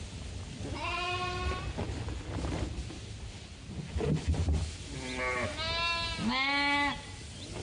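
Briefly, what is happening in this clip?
Sheep bleating.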